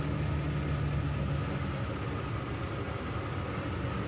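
Truck's diesel engine running steadily while driving, heard from inside the cab, with tyre noise from the wet road.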